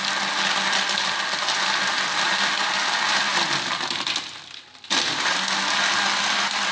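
Electric countertop blender running at full speed, its blades crushing ice cubes in a milky drink with a steady motor hum and a rattling crackle of ice. The motor winds down about three and a half seconds in and starts up again about a second later.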